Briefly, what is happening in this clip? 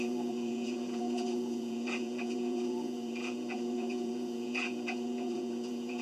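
Home treadmill running with a steady motor hum, with light clicks scattered through it.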